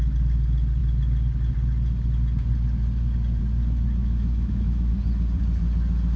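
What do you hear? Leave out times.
1966 Chevrolet 60 grain truck's engine idling steadily.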